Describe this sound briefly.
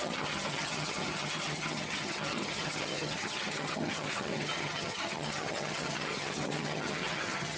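Loose plastic bottle caps tumbling and clattering against each other and the stainless-steel hopper of a cap elevator feeding a capping machine. It is a steady, dense rattle of many small clicks.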